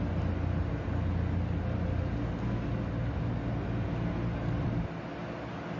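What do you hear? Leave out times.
A loud, steady low rumble with a hum, like a motor or engine running close by.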